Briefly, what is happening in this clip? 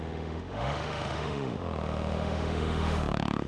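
Motorcycle with a current-model Dore aftermarket exhaust accelerating through the gears, its pitch climbing and dropping back at each shift.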